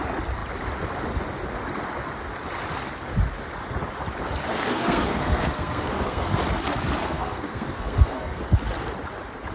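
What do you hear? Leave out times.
Small waves lapping and washing onto a sandy beach, a steady rush of surf that swells and eases. A couple of brief low thumps come from wind on the microphone.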